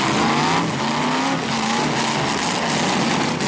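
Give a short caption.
Several demolition derby car engines running and revving hard, with a few rising whines over a dense, steady, loud noise.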